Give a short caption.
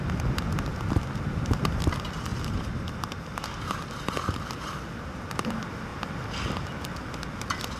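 Storm wind gusting against the microphone inside a waterproof camera housing, in low rumbling surges, with rain hitting the housing in a dense run of small clicks.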